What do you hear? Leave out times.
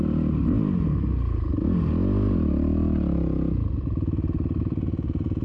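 Dirt bike engine running under load as the bike is ridden, its pitch repeatedly climbing and dropping back with the throttle.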